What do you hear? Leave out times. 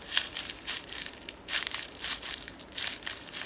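Clear plastic wrap around a squishy fidget toy crinkling and crackling as fingers squeeze and press it. The crackles are uneven throughout.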